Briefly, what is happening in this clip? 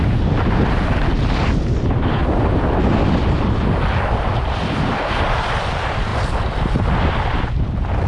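Wind buffeting the GoPro's microphone in a steady low rumble while skiing downhill, with the hiss and scrape of skis on snow swelling and fading through the turns.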